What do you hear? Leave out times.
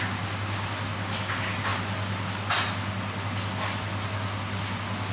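Light, sharp clicks and taps of watchmaker's tweezers and a fine screwdriver working on a Seiko 7S26B watch movement during reassembly, a handful in all.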